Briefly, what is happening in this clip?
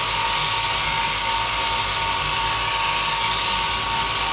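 Mechanical sheep-shearing handpiece on an overhead down-tube drive, running steadily as it clips a sheep's fleece, with a constant high whine.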